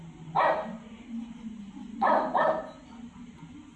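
A dog barking: one bark about half a second in, then two quick barks a little past two seconds in.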